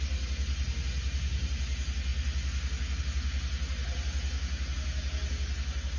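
Loud steady hiss of Type 9600 locomotive No. 49671 venting, the locomotive running on compressed air; the hiss cuts off suddenly at the end. A low rapid throb runs underneath.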